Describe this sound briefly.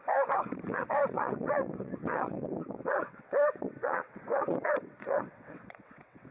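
Bearded collies barking in play.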